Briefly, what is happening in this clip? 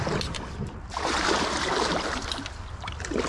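Kayak paddle strokes dipping and splashing.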